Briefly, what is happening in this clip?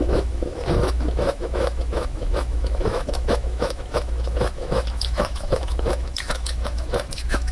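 Close-miked crunching and chewing of powdery soft ice dusted with matcha powder: a dense, irregular run of crisp crunches over a steady low hum.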